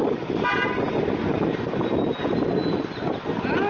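Steady noise of street traffic with a short vehicle horn toot just under a second in.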